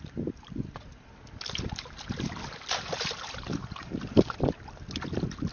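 Shallow muddy water splashing and sloshing as hands grope through it for fish, in irregular splashes, with one sharper splash a little past halfway.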